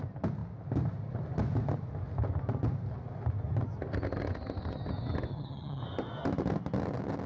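Fireworks display: aerial shells bursting in quick, irregular bangs and crackles. A high whistle slides down in pitch for about two seconds midway, then a dense run of crackling cracks follows.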